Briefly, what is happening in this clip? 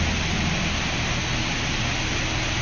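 PE-M9 touchless laser car wash spraying high-pressure water, a steady hiss over a low machine hum.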